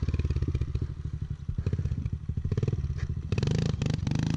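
Kawasaki KLX110 pit bike's small single-cylinder four-stroke engine running at low revs, then given several quick throttle blips, each rising in pitch, about three and a half seconds in.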